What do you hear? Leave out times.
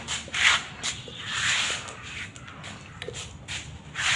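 A pit bull on a metal chain moving about on a concrete floor: short scraping and rustling noises from the chain and the dog, with a few sharp clicks.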